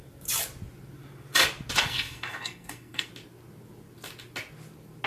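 Tape being pulled off the roll and torn in a series of short, scratchy strips, about eight in all, the longest near the start.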